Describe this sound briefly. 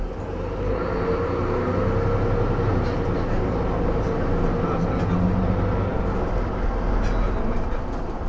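Mercedes-Benz Citaro G C2 Euro 6 articulated bus's diesel engine running while the bus stands still.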